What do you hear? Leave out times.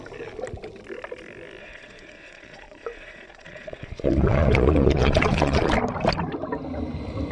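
Underwater recording.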